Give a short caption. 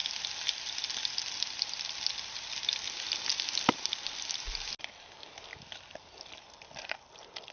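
Chicken pieces frying in a pan over a campfire: a steady, crackling sizzle.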